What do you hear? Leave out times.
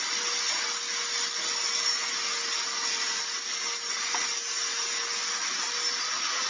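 A machine running steadily.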